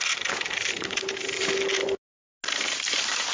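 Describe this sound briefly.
Footsteps crunching on a gravelly dirt trail: a run of irregular crunches and small stone clicks.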